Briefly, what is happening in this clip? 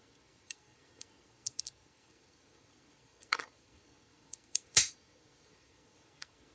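Steel nail clippers snapping through long, hard gel nail extensions to cut the old set off: a series of sharp cracks at irregular intervals, with fainter clicks of the clippers between them.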